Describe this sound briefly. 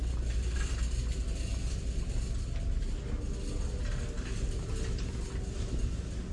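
Steady low rumble of a handheld camera being carried at a walk, with a few faint taps of footsteps.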